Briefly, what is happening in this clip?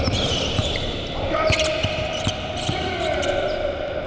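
Basketballs bouncing on a hardwood gym floor during play, with indistinct players' voices echoing in a large gym.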